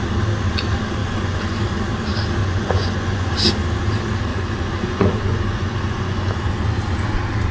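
Steady low room hum with a few faint, light clicks and taps as a metal hand coffee grinder and glasses are handled on a counter.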